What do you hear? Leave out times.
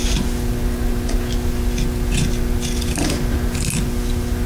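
Scattered small scrapes and clicks of an applicator scooping Textura paste from a jar and dabbing it through plastic mesh netting, over a steady low hum.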